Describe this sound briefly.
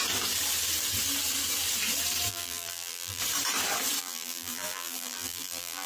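Chicken pieces with onion, sweet pepper and tomato frying and sizzling in a pot, stirred with a slotted spatula that scrapes and clicks against the pan again and again.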